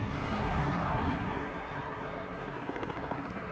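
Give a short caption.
Robinson R44 helicopter approaching to land.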